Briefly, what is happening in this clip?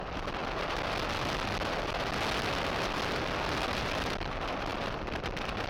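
Strong wind blasting across the microphone, loud and steady, over the rush of rough sea along a ship's hull.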